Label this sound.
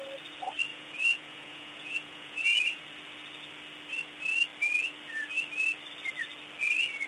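animal calls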